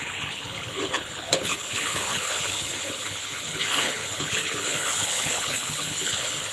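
Chicken masala gravy sizzling and bubbling in a metal kadai while a steel ladle stirs it, with a few clicks and scrapes of the ladle against the pan. The sound cuts out for a moment right at the start.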